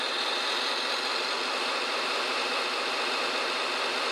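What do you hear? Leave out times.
Heavy diesel engine sound from the RC construction machines, running steadily.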